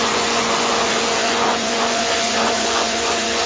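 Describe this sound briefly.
Pressure washer running with a steady motor hum and the hiss of its jet hitting concrete.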